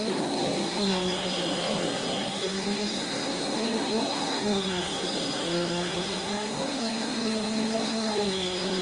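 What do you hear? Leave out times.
Prolux X8 Elite backpack vacuum running with its EBK360 power nozzle on carpet. A steady motor whine over rushing air.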